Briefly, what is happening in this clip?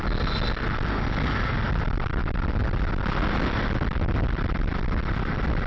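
Loud, steady wind rush over the microphone of a handlebar camera on a moving TVS Metro motorcycle, with the bike's engine and passing traffic beneath it, their pitch wavering up and down.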